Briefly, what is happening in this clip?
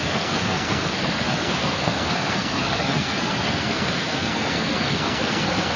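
Steady rushing of fast floodwater pouring across a road.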